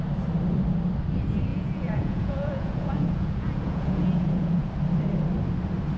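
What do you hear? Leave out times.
A river tour boat's engine runs steadily as a continuous low drone, with wind buffeting the microphone on the open deck.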